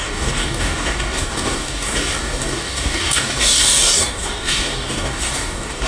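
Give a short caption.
Wet chewing and mouth sounds of a person eating rice and pork curry by hand.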